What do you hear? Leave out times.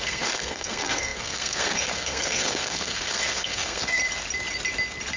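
Light irregular jingling and clinking from the collar bells of grand basset bleu de Gascogne hounds casting about over dry leaf litter.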